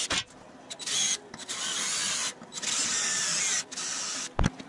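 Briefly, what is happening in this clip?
Cordless drill boring into a square-tube frame rail, run in several bursts that start and stop as the trigger is squeezed and released.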